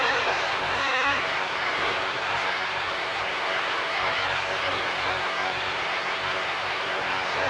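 CB radio receiver on channel 6 (27.025 MHz) giving a steady hiss of band static, with a low hum underneath; nobody is transmitting.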